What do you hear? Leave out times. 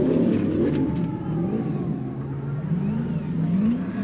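Two drift cars sliding in tandem, one of them a Nissan S13 with a turbocharged LS V8, their engine notes constantly rising and falling as the throttle is worked, over a hiss of tyre spray.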